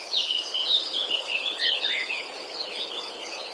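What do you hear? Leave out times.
Several birds chirping and trilling in quick, overlapping calls over a steady high insect drone.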